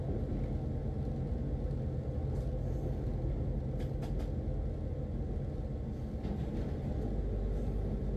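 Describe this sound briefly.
Steady low drone of a CRRC QSY diesel-electric locomotive running, heard from its cab.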